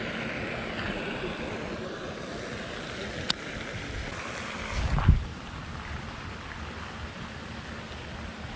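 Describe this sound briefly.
Steady outdoor background noise.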